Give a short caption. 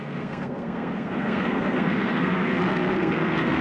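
Propeller airliner engines droning.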